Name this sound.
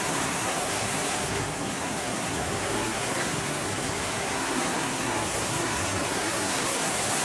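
ocean surf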